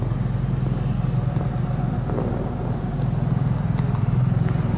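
A steady low mechanical hum, faint and unchanging, with a few faint ticks over it.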